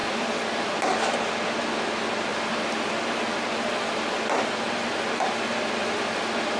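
Sharp knocks against a ceramic bowl and counter while a sausage-and-breadcrumb mixture is worked by hand: two loud knocks, about half a second in and about four seconds in, and a lighter one shortly after, over a steady background hum.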